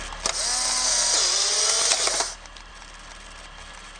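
A click, then a small electric motor in a vintage handheld gadget whirs for about two seconds, its pitch sinking partway through, and stops with a short clatter.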